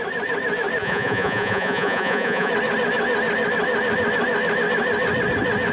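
Volvo BM 642 wheel loader's diesel engine running at a steady speed just after a cold start after months standing, with a high whine that wavers up and down several times a second.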